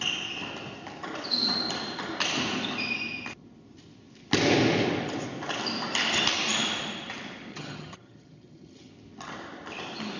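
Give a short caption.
Table tennis rallies: the ball clicks off bats and table in quick exchanges, with short high squeaks among the hits.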